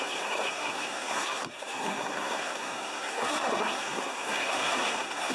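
River water rushing and splashing around a kayak moving through quick-flowing current, with uneven surges of splashing from the paddle and the hull.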